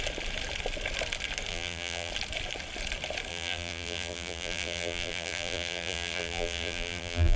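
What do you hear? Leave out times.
Underwater ambience picked up by a camera submerged on a reef.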